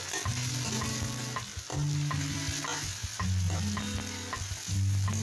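Sliced onions with garlic and ginger paste sizzling in hot oil in a wok, a spatula stirring them and scraping the pan with repeated short clicks. Low steady tones that change pitch every second or so run underneath.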